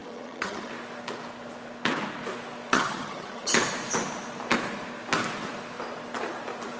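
A basketball being dribbled on a gym floor: about ten sharp bounces at an uneven pace as the player works the ball against a defender.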